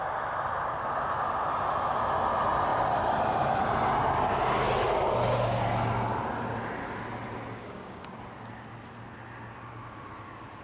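A motor vehicle passing by: a steady rush with a low engine hum that swells to its loudest about halfway through and then fades away.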